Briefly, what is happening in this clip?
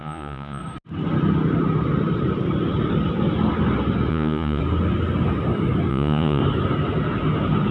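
Roadside traffic: heavy diesel trucks and motorcycles passing close by, engines running and tyres on the road, louder low rumble as the big trucks go past.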